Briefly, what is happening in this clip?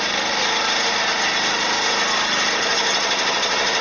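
Vibratory pile-driving hammer clamped onto a steel pile, running steadily with a rapid, even rattle as it drives the pile.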